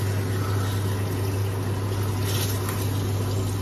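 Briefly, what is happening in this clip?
A steady low hum under soft sizzling of chicken and masala cooking in a pot.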